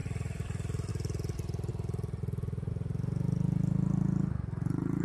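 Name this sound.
engine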